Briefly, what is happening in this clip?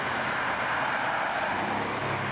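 A motor vehicle engine running, its pitch shifting up and down.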